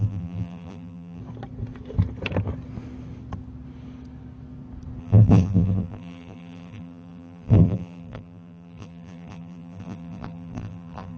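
Metal clunks and clinks as a lawnmower transaxle's cast case is pulled apart and its halves handled, with two louder knocks past the middle.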